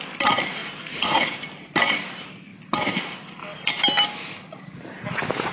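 A short-handled digging tool striking and scraping dry, stony earth, about six strokes roughly a second apart, as a metal detector target is dug out.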